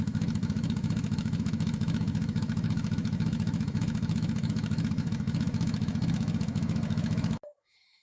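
Honda motorcycle engine idling steadily, its idle speed freshly turned down from about 1,100–1,200 rpm, which the owner felt was too high. The sound cuts off suddenly near the end.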